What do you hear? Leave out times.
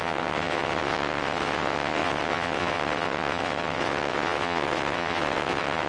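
Steady rain falling on corrugated metal roofs, a continuous even hiss of drops with no breaks or single hits standing out.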